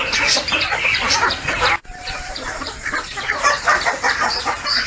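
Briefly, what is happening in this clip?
A flock of Muscovy ducklings peeping continuously, many short high calls overlapping.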